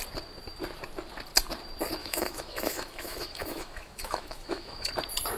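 Close-up biting and crunching of whole green chili peppers, a quick irregular run of crisp bites and chews.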